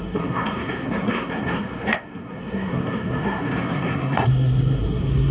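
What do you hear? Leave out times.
Chef's knife shredding a head of white cabbage on a wooden cutting board.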